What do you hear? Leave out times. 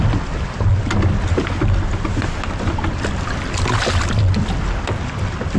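Wind rumbling on the microphone and water moving around a plastic fishing kayak, with scattered knocks and clicks of gear against the hull.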